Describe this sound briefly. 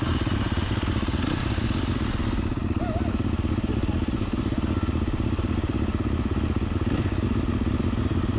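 Enduro dirt bike engine idling steadily.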